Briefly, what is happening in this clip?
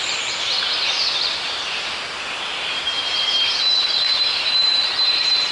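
High, rapidly pulsed chirping trills and a held high whistle over a faint hiss.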